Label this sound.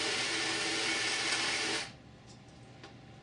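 power drill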